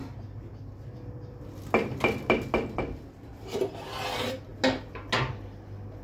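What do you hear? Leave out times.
Wooden spoon stirring, scraping and knocking against an aluminium cooking pot of thick bean stew.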